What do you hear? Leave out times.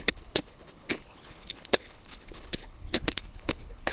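Machete chopping harvested cassava roots off their woody stems.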